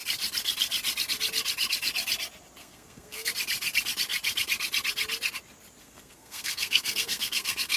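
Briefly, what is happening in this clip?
Hand-drill friction fire.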